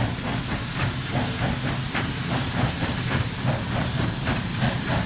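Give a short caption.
Western Maryland 1309, a 2-6-6-2 articulated steam locomotive, pulling a freight train past: a rapid run of exhaust chuffs over steady steam hiss and a low rumble.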